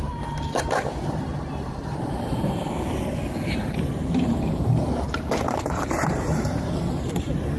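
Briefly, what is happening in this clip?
Skateboard wheels rolling on concrete, with sharp clacks of the board hitting the ground.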